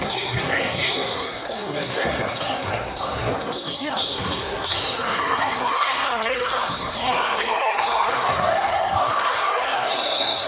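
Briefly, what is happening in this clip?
Spectators chattering close by in a reverberant sports hall, over a basketball being dribbled on the wooden court.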